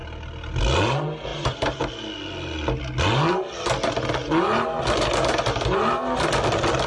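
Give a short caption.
Tuned BMW F30 335i's turbocharged straight-six revved again and again with sharp throttle blips, the exhaust crackling and popping on the overrun between revs: the pops-and-bangs behaviour of an MHD/JB4 tune.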